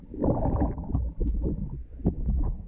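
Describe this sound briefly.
Underwater digging with a metal sand scoop in a lake bed: muffled rumbling and sloshing as the scoop works the bottom.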